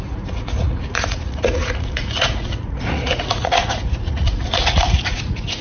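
Pleated paper element of a VW diesel fuel filter being torn and peeled apart by hand: faint, irregular crinkling and tearing crackles.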